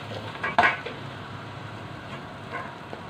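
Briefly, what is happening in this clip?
Wooden spatula scraping and knocking against a metal pot as scrambled egg is scooped out.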